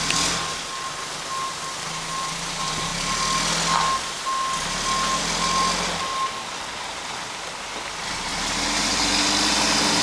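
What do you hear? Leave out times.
Mack MR garbage truck with a Heil front-loader body.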